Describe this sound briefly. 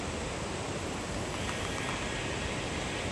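Steady rushing of flowing river water, an even hiss-like noise with no breaks.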